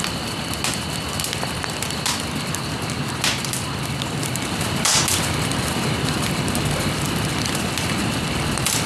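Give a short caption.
Ambient soundscape of irregular sharp crackles and ticks over a steady hiss, with a faint steady high whine.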